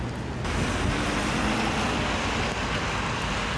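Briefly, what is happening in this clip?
Outdoor street ambience: wind buffeting the microphone over a steady traffic hiss.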